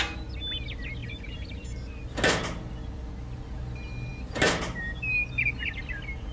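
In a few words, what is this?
toy parts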